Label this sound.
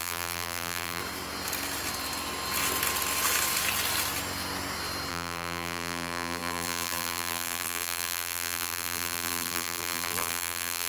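vacuum cleaner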